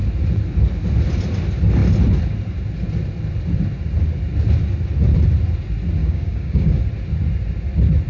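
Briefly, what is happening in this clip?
Cabin rumble of a Wuppertal Schwebebahn suspension railway car running along its overhead rail at speed.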